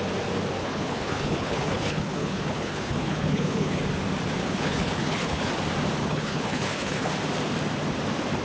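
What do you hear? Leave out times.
Steady rush of breaking waves and surf with wind on the microphone, and the low, even hum of boat engines underneath as boats run through rough inlet water.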